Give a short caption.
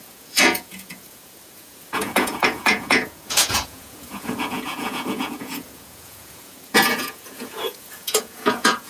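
Parts of a sheet-metal toy truck being handled during reassembly: rubber-tyred wheels slid onto a steel axle and the axle pushed through the chassis, heard as a string of scraping rubs and sharp metal clicks with short pauses between them.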